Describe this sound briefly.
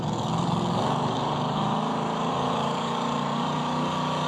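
Pro Modified pulling tractor's engine running at full power through a pull.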